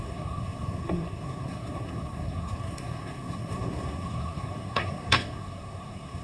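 Wooden spoon knocked twice against the rim of a cast-iron pot of simmering soup, two sharp knocks under half a second apart a little past four and a half seconds in, as the spoon is taken out. A steady low hum runs underneath.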